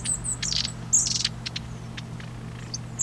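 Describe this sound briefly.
Long-tailed tits calling: many short, very high-pitched notes, some in quick runs, over a steady low hum.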